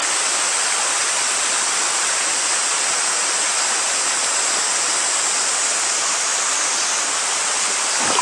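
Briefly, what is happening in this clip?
Heavy rain pouring steadily onto the water.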